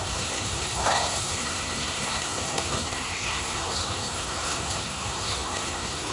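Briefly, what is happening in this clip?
Outdoor village ambience with faint insects and birds, and a few soft clicks of a knife slicing green chillies on a wooden chopping board.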